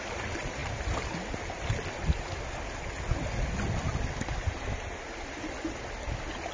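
Shallow river rushing steadily in a strong current, with a little splashing of water around a wader.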